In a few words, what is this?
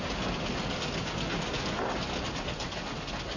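train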